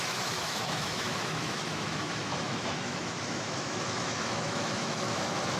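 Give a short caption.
Articulated lorries driving slowly past one after another.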